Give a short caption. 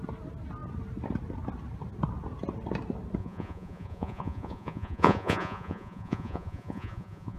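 Scattered knocks of tennis balls being bounced and struck around the courts.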